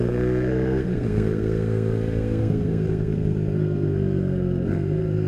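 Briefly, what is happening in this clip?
Yamaha Jupiter MX single-cylinder four-stroke engine, bored up to 177 cc with a 62 mm piston, running under way.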